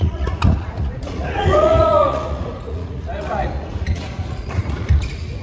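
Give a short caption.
Badminton play on an indoor court: sharp racket strikes on the shuttlecock and sneakers squeaking on the court floor, with voices in the background.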